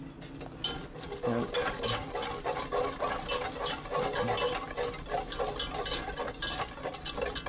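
Wire whisk beating hot stock into a roux in a stainless steel pot: quick scraping and clinking of the wires against the pot, starting about half a second in.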